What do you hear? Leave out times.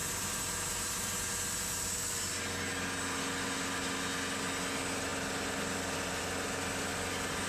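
TimberKing 2520 band sawmill running, its engine humming steadily. The pitch and tone shift a couple of times.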